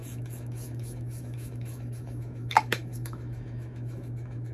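Tarte setting spray bottle being handled, with faint rustling and ticking, then two or three short, sharp spritzes close together about two and a half seconds in, over a steady low hum.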